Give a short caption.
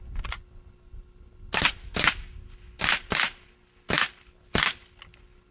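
Six sharp .22 LR rimfire gunshots: two quick pairs.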